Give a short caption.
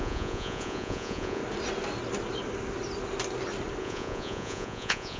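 Hands peeling the thin skin off fresh button mushrooms, making scattered soft clicks and crackles.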